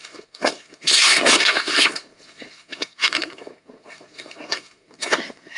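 Rustling and rubbing noise on a phone's microphone as it is handled and moved about, in irregular bursts, the loudest about a second in.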